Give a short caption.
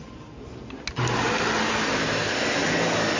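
Dyson ball upright vacuum cleaner running over shaggy carpet.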